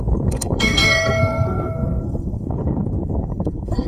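A bell struck once about a second in, ringing with several clear tones at once and fading out over about a second and a half, over a steady low rumble.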